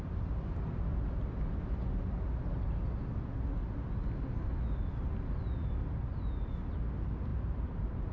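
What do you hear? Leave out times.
Steady low rumble of distant traffic.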